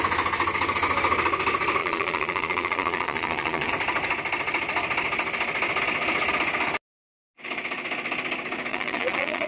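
Swaraj 744 FE tractor's three-cylinder diesel engine running steadily with a loud, fast, even rattle from the tractor and its chain trencher attachment. The sound drops out completely for about half a second around seven seconds in, then carries on.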